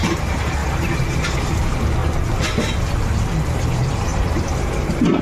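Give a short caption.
Hot oil sizzling and bubbling steadily around flour-breaded chicken pieces deep-frying.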